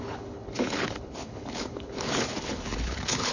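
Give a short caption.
Snow crunching and scraping in irregular bursts as small die-cast toy cars are handled and pressed into it, with glove rustling.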